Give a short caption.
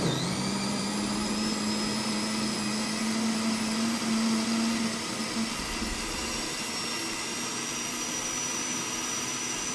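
Philips countertop blender motor spinning up and running steadily with a high whine, puréeing a jar of spinach over a cooked base.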